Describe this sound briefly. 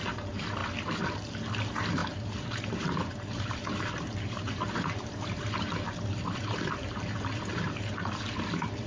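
Brastemp Luxo Linea Venezia 4 kg washing machine with water running and splashing in its tub over a steady low hum.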